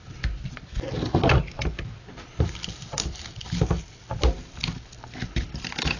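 Scattered small clicks, taps and rustles of hands taking apart an FPV racing drone: a screwdriver on the frame's top-plate screws, then fingers working the fabric battery strap and foam pad. There is one louder knock about a second in.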